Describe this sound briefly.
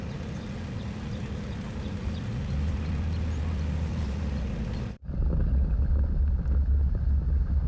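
Off-road vehicle driving, a steady low rumble of engine and tyres.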